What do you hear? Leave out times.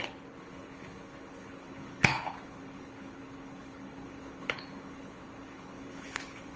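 Wooden spatula mixing and folding rice in a plastic bowl, with several sharp taps against the bowl.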